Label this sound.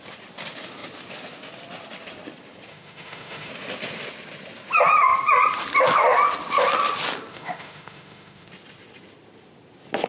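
beagle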